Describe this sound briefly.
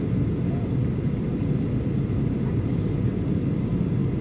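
Steady low rumble of a Boeing 737-800's cabin noise in flight during the descent to land.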